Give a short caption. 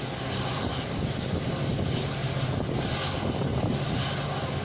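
An express train running at speed, heard from on board: the steady low drone of the hauling EMD WDP-4D diesel locomotive's engine over the continuous rush of wheels and air.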